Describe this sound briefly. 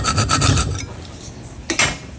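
Hacksaw cutting a small brass plate clamped in a steel bench vise.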